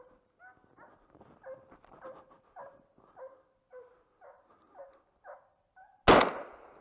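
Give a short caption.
Hunting hounds baying on a hare's trail.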